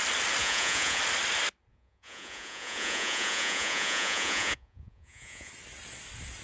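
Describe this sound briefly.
Loud steady rushing hiss-like noise with no pitch.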